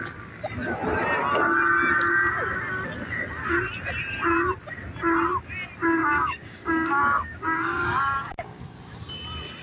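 Grey francolin calling: one drawn-out harsh call, then a run of about six short, thick-voiced notes under a second apart.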